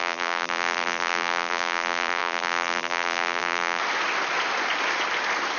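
Studio audience and contestants applauding, a steady, sustained round of clapping.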